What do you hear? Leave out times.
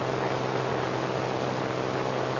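Engine and propeller of a single-engine light airplane droning steadily, heard from inside the cabin.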